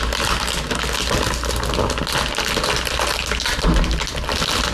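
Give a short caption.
Plastic Oreo cookie wrapper crinkling in a run of quick crackles as it is handled and pulled open.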